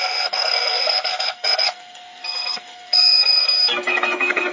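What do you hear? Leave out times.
Stepper motors of a Genmitsu PROVerXL 4030 V2 CNC router whining as they drive the gantry and spindle along the axes, stopping and starting several times.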